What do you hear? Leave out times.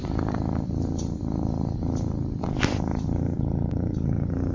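Domestic kitten purring steadily, close up.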